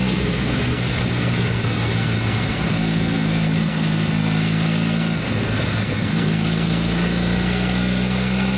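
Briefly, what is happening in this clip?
Motorcycle engine running at mid revs while riding, with wind rush.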